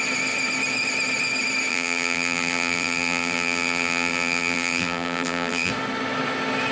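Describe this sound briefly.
Colchester Bantam lathe running with a steady whine while a turning tool cuts down a brass bar.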